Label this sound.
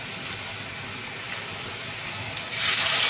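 frying food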